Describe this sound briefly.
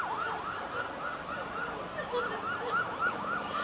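Emergency vehicle sirens sounding.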